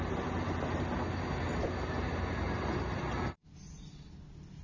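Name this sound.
bulldozer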